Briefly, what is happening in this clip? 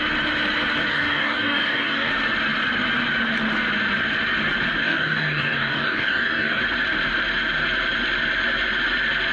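Honda CB750's inline-four engine running under way with heavy wind noise on the microphone.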